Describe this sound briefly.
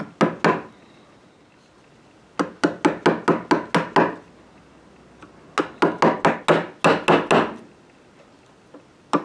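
Hammer blows driving a chisel into a quarter-sawn oak table leaf, cutting out rotted wood around the hinge screw holes.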